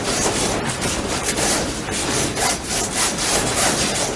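A wooden Japanese room creaking and rattling as an earthquake shakes it: a continuous grinding rub of wood with many small knocks, as the sliding paper doors jostle in their frames.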